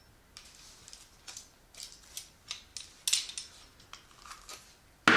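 Small clicks and rustles of a fabric strap with a metal rectangle ring being handled while a hole is made in it for a rivet. A single louder, sharp sound comes near the end.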